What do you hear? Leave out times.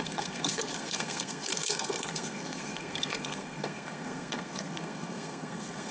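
Irregular clicks, taps and light knocks of small engine parts handled by hand as fuel injectors and their retaining clips are pressed back into place.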